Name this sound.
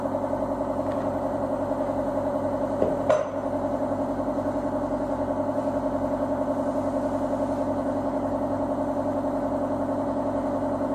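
machine hum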